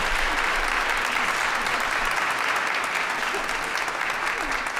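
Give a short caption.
Audience applauding in a hall.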